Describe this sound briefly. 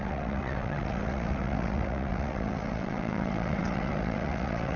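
Beach ambience: a steady hiss of surf and wind.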